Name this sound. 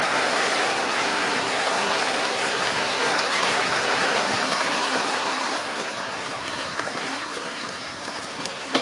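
water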